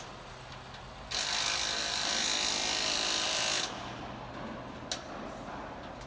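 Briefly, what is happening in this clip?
Construction-site steelwork: a steady low engine hum under scattered metallic knocks and clanks.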